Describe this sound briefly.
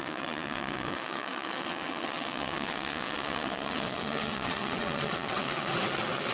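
Boeing 737 MAX 8 on final approach passing overhead, its CFM LEAP-1B turbofans at low approach power.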